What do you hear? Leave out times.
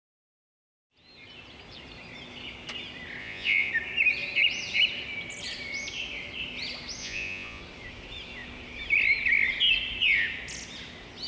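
Small birds chirping and twittering, with quick runs of rapid notes several times, over a faint steady hum. It starts after a short dead-silent gap.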